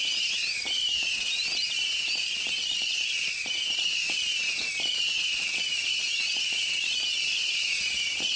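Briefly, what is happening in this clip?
Ground fireworks cake firing.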